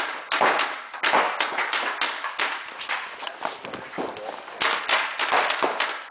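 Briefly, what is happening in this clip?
Paintball markers firing Reball reusable balls in bursts of rapid sharp shots, echoing around a large sports hall.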